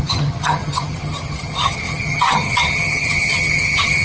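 A steel spoon scraping and clicking against a nonstick kadai as spice powders are stirred into oil, about half a dozen light clicks. From about halfway a steady high thin whine comes in and grows as the pan heats on the newly lit gas flame.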